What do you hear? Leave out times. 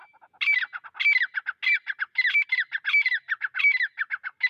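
Grey francolin calling.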